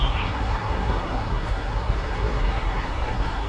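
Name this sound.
bird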